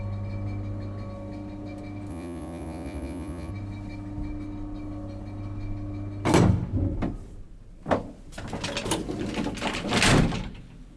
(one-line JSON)
{"title": "bul. Stefan Stambolov, Sofia Center, Sofia, Bulgarien - Elevator Sound", "date": "2018-04-26 10:05:00", "description": "From the 6th floor to the ground with Tascam DR-44WL", "latitude": "42.70", "longitude": "23.32", "altitude": "544", "timezone": "Europe/Sofia"}